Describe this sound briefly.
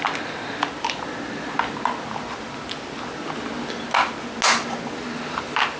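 Small clicks, taps and plastic crinkles of hands handling a plastic pack of AA batteries and a Maratac AA flashlight on a wooden table. The sounds are scattered.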